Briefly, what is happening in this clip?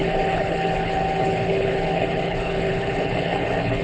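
Tractor engine running steadily under way with a front snow plough.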